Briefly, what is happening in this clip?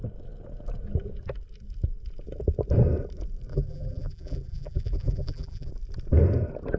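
Underwater water noise around the camera: a constant low churn and gurgle.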